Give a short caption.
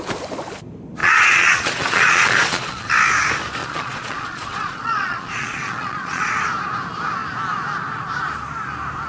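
A flock of crows cawing.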